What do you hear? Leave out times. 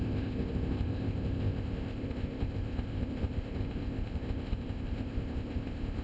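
Porsche 917K race car's air-cooled flat-twelve engine at speed, heard onboard.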